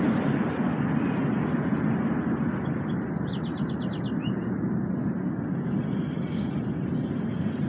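Steady low rumble of distant traffic. A small bird gives a quick trill of about eight rapid notes around three and a half seconds in, followed by faint high chirps.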